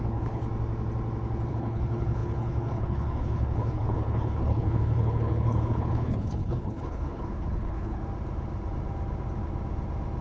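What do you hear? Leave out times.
Large truck's diesel engine running under way, heard inside the cab along with road noise, a steady hum.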